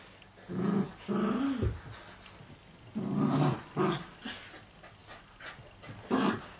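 Young labradoodles play-fighting, with several short bursts of play growling.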